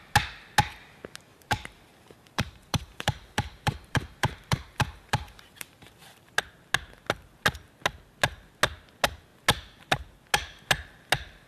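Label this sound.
axe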